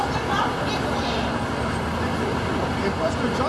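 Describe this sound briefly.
Steady city road-traffic noise.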